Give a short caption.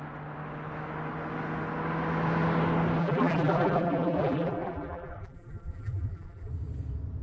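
A King Long coach bus approaching and passing close.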